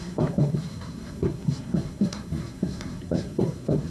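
Dry-erase marker on a whiteboard while words are written: faint, short, uneven strokes and squeaks, a dozen or so, one after another.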